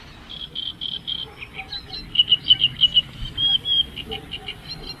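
Small bird chirping faintly in quick runs of short, high notes, over a low rumbling background.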